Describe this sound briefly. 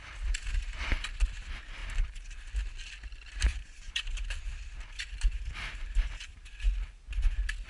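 Steps crunching irregularly through crusted, wind-packed snow, with wind buffeting the microphone as a steady low rumble.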